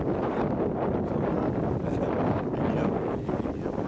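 Wind blowing across the camera microphone, a steady low rush that sits under everything.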